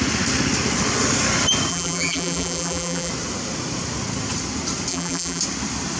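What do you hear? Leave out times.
Steady outdoor background noise with a low rumble, like passing road traffic.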